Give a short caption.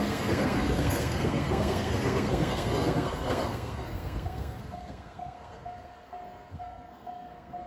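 A 521 series electric multiple unit passes close by.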